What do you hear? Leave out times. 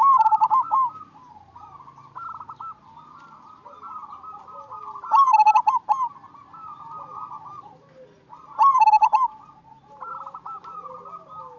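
Zebra dove (perkutut) cooing: rapid rolling coo phrases.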